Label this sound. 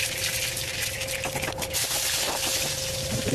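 sizzling oil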